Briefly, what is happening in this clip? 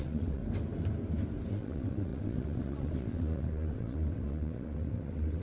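Ride inside a Konstal 105Na high-floor tram: a steady low rumble of its DC traction motors and gearing with the wheels running on the rails.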